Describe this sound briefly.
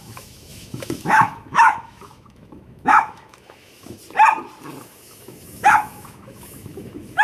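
Small white dog barking over and over in short, sharp barks.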